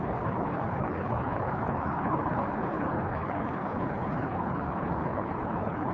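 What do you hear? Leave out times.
GO Transit MP40PH-3C diesel locomotive pulling away.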